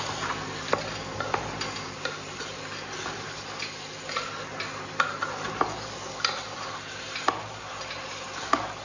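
Wooden spatula stirring chickpeas and potatoes in sizzling masala in a pressure-cooker pot: a steady sizzle with scrapes and knocks of the spatula against the pot about once a second. The chana is being fried in the spice paste before water is added.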